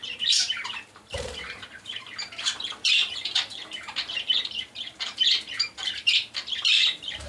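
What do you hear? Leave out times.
Budgerigars chattering in rapid, shrill squawks and chirps.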